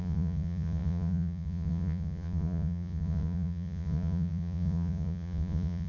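A sport-fishing boat's engines running steadily as it moves through the water, a deep, even drone.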